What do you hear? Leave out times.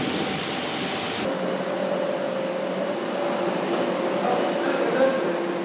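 Car assembly plant machinery noise: a steady mechanical din with faint humming tones and a few sharp metallic knocks.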